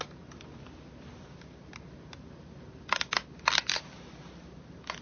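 Handling noise right at the microphone: a hand working a small plastic object close to the camera, giving a few light clicks, then a quick cluster of louder clicks and crinkles around the middle and two more clicks near the end.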